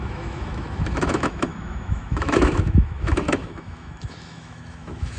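Small brushed electric motor and gearing of a Traxxas TRX-4 RC crawler whirring as the truck climbs, with three louder crunching bursts about one and a half, two and a half and three and a half seconds in as the tires scrabble over the dirt and rocks; the motor then eases off.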